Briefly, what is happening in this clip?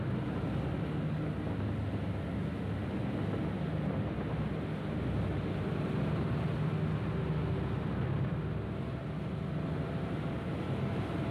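Ferry boat's engine running steadily under way, a loud low drone, with the rush of churning wake water.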